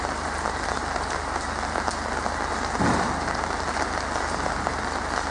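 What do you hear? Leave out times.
Steady rain falling on wet ground and scattered boards.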